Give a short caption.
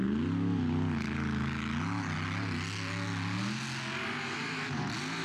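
Mega mud truck engines revving hard, the revs climbing and dropping over and over as the throttle is worked.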